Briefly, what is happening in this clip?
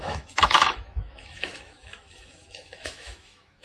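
Cardboard trading-card mini boxes being handled and set down on a wooden tabletop: a string of light knocks and clacks.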